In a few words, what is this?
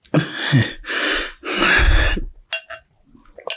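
breathing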